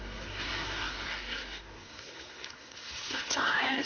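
Tent door zip being pulled open, with rasping and rustling of the nylon tent fabric, and a brief soft voice near the end.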